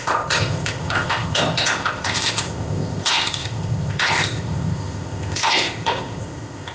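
Socket ratchet clicking in short strokes as the new water pump's bolts are drawn down a little at a time. The metallic clicks come in quick bursts every second or so, over a faint steady hum.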